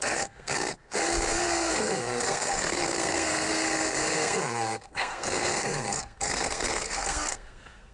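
Power drill boring into a concrete block wall: two short bursts, then a long run of about four seconds with the motor's pitch dropping under load and picking up again, then two more short bursts before stopping about seven and a half seconds in. The hole sits on a joint between blocks, which makes it hard to drill.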